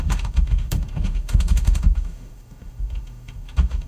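Typing on a computer keyboard: a quick run of keystrokes for about two seconds, a short pause, then a few more key presses near the end.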